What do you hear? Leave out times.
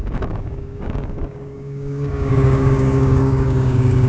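Snowmobile engine at speed, heard from the rider's helmet.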